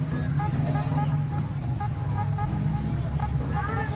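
Busy street ambience: a steady low rumble of vehicle engines, with indistinct voices of people around.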